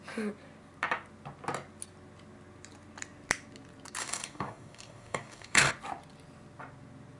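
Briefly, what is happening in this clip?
Batteries being fitted into a plastic PS3 Blu-ray remote control: irregular sharp clicks, taps and small clatters of hard plastic and battery casings, some louder knocks among them.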